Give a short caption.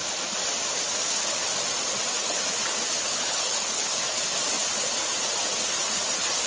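Waterfall.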